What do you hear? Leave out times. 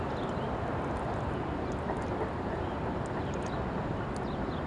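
Steady outdoor background noise, mostly a low rumble and hiss.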